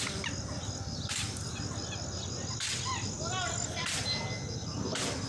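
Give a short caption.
A steady high insect trill.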